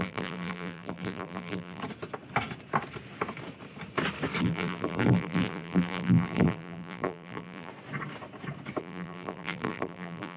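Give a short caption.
Irregular clicks and knocks of a screwdriver and hands working at the plastic belt-tensioner base on a washing machine's gearbox frame as its screws are tightened.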